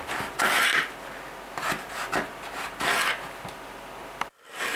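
A few short rubbing and knocking sounds from sliced eggplants being handled in a plastic tub, the strongest about a second in, with a brief break to silence near the end.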